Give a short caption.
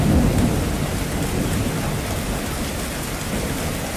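Steady rainfall with rumbling thunder.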